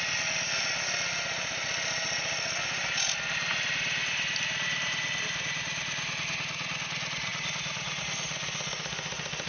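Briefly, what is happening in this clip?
A 3-inch-scale Burrell steam traction engine running steadily with fast exhaust beats, driving a small circular saw bench by a flat belt as strips of wood are fed through the saw.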